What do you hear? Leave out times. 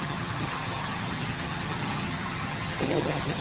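International Axial-Flow combine harvesting wheat: a steady low engine drone with the hum of its threshing machinery.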